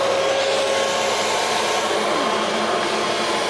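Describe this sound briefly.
Vacuum cleaner running steadily as its hose nozzle sucks dust and cobwebs out of an old car's interior.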